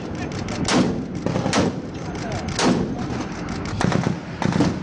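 Barrett M107 .50-calibre semi-automatic rifle firing a string of sharp shots, roughly one a second, coming quicker near the end.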